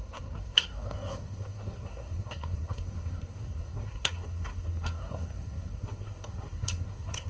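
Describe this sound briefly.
Close-miked chewing and biting of a person eating rice and curry by hand, with many sharp wet mouth clicks and smacks over a low steady hum.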